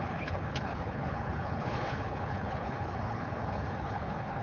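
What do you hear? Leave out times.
Steady cabin noise inside an Airbus A380 taxiing after landing.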